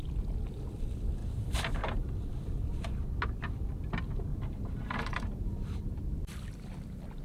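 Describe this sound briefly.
Water splashing and dripping, with wet water weeds rustling as they are handled in a wooden boat, over a steady low rumble.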